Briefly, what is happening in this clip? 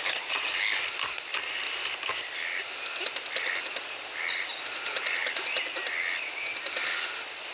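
A flock of flamingos calling, a continuous chatter of many short overlapping calls.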